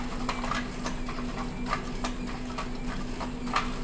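NAO humanoid robot's feet tapping on the hard floor as it steps around in a turn, about two or three light taps a second, over a steady low hum.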